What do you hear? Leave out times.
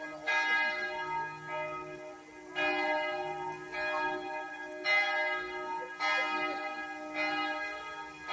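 Church bells ringing a peal.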